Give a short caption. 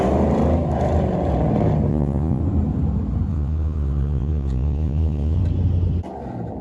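Dodge Challenger Hellcat Redeye's supercharged V8 revved several times, each rev climbing and falling in pitch, with the engine running steadily in between.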